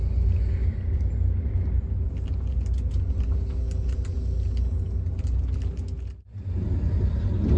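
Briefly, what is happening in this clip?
Low, heavy rumble of a moving road vehicle.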